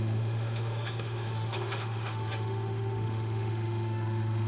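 Diesel engine of a large crawler dragline excavator running with a steady drone. A run of rattling clicks comes about half a second to two and a half seconds in.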